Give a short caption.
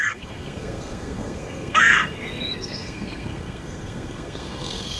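Birds calling over a steady outdoor hiss.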